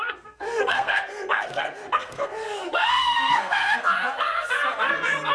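A man laughing hard, in repeated high-pitched bursts of belly laughter that break off briefly about half a second in and then carry on.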